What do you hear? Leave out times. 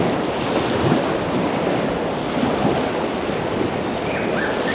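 Gentle surf lapping at a shallow lagoon shore.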